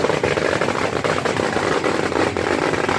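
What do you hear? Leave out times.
Firecrackers going off in the street.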